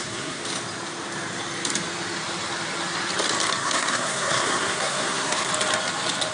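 LGB 2060 G-scale model diesel switcher running on its track: a steady electric-motor whine with some clicking from the wheels. It gets louder from about three seconds in as the locomotive passes close, then eases off.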